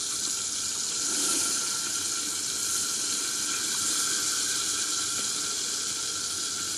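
Pack rat frying in hot grease in a glass-lidded skillet: a steady sizzle.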